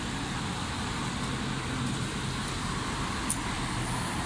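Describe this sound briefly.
Steady street traffic noise: a continuous low rumble of passing road vehicles.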